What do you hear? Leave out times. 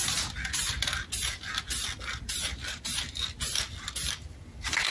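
Aerosol can of self-etching primer being shaken.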